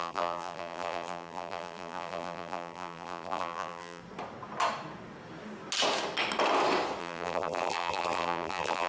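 Light screwdriver clicks, then about five and a half seconds in louder scraping and clattering as a sheet-metal wiring cover is taken off a plastic fluorescent batten fitting and handled.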